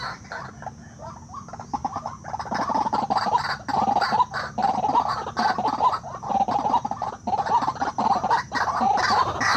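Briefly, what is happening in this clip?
White-breasted waterhens calling.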